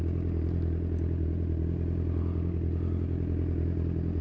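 Kawasaki Z1000's inline-four engine running steadily, its note holding level without revving up or down.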